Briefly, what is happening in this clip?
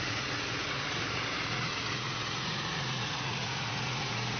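Modified pulling tractor's diesel engine running flat out under load, its pitch slowly sagging as the weight sled drags it down.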